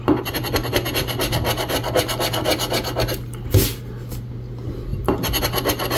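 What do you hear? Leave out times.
A large metal coin scraping the coating off a paper scratch-off lottery ticket in quick, rapid strokes.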